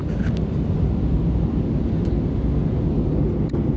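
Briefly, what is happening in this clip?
Steady drone of a jet airliner's cabin in flight: engine and airflow noise, low and even, heard from a window seat.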